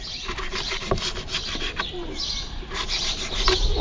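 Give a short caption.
Filleting knife slicing a raw trout fillet into thin strips on a plastic cutting board, a rapid run of short sawing and scraping strokes. The blade also cuts through the small pin bones.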